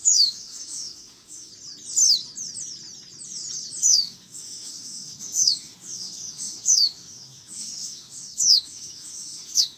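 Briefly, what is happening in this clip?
White-eyes chirping.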